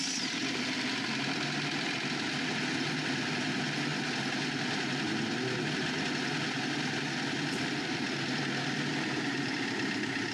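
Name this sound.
diesel engine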